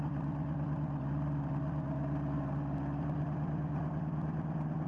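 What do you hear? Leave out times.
CH-7 Kompress light helicopter's engine and rotor running steadily on the ground.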